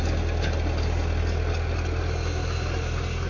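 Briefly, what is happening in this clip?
Diesel engine of heavy earthmoving machinery running steadily at low engine speed.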